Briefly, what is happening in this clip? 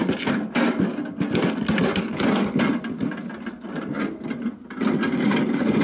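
A small Kingsford portable charcoal grill being handled.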